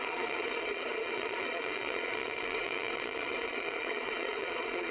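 Steady hiss of band noise from a Voyager VR9000 CB radio's speaker as it is tuned up through the 11-meter band, with faint warbling under the static and no clear voices on these frequencies.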